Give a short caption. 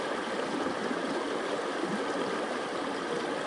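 A small creek running over rocks, a steady even rush of water.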